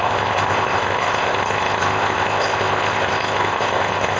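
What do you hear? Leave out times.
Borewell drilling rig running steadily under load: a constant low engine drone under loud, even machine noise that does not let up.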